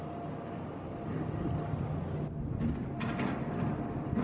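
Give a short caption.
A train running on nearby railway tracks.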